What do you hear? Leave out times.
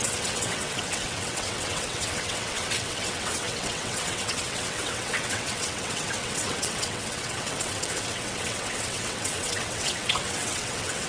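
Steady rain falling on leaves and wet stone steps, a dense patter of close drops.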